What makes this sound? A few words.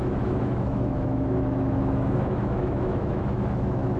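paramotor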